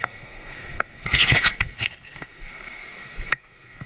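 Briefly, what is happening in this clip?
Shallow surf foam washing around a kayaker and a red plastic surf kayak, with water splashing and several sharp knocks.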